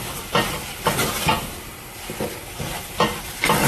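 Wooden spatula stirring and pressing thick choux pastry dough for cream puffs in a stainless steel saucepan, with irregular knocks and scrapes against the pot and a quieter stretch in the middle.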